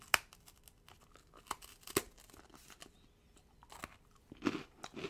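Crisp puffed rice cracker (negi miso senbei) cracking as it is bitten, then faint, irregular crunches as it is chewed, with one sharper snap about half a second in.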